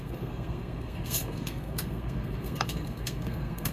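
Curry sauce being squeezed out of a pouch onto vegetables in aluminium foil: soft squelching, with a few short, sharp crackles of the pouch and foil, over a low, steady background rumble.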